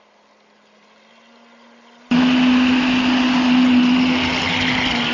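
Electric RC jet boat's motor and jet pump running with a steady whine, faint at first. About two seconds in the sound jumps abruptly to loud: the same whine much stronger, over a loud rush of water.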